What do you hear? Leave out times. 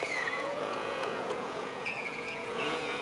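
KTM 125 Duke's single-cylinder engine revving up and down repeatedly during stunt riding.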